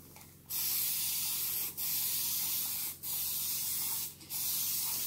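Water spray bottle misting a section of a human-hair wig: four long hisses of about a second each with short breaks between, the first starting under a second in and the last running on past the end. The hair is being wetted to bring out its waves.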